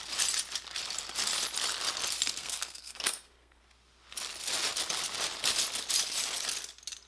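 Loose zinc-plated nuts, bolts and small steel parts clinking and rattling against each other as a hand rummages in a plastic bag of hardware, with the bag rustling. The clinking stops for about a second a little before halfway, then starts again and dies away shortly before the end.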